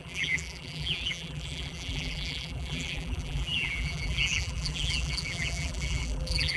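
Several songbirds singing in a forest, a steady run of short chirps and warbles, over a low steady rumble.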